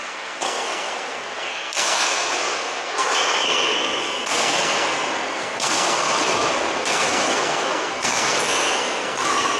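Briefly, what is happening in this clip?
A long badminton rally.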